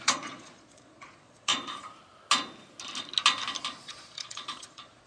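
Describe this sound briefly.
Metal clicks and scraping as a swageless rigging terminal is screwed together by hand tools onto stainless steel wire.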